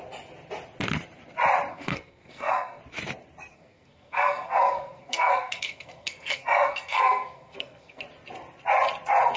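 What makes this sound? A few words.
dog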